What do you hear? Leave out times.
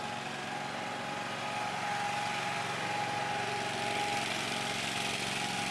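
Small engine of a ride-on infield groomer running steadily as it tows a drag mat across the infield clay.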